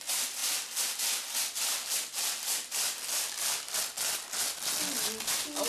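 A paper sheet being crinkled and scrunched by a baby's hands, a rapid rustle repeating about three or four times a second.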